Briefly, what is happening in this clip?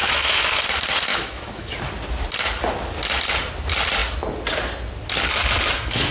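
Several camera shutters clicking in rapid runs, many clicks overlapping, in clusters broken by brief pauses.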